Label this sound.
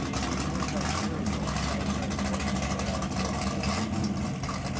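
drag car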